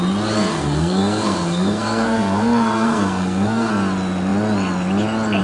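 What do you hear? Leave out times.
Edge 540T RC aerobatic plane's motor and propeller droning, the pitch gliding slowly up and down.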